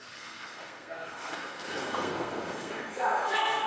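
Indistinct talking in a large, echoing hall, growing clearer near the end.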